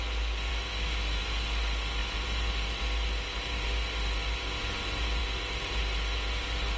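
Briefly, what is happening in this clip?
Rans S-14 light aircraft's engine and propeller droning steadily in cruise flight, with wind rumbling on an outside-mounted microphone.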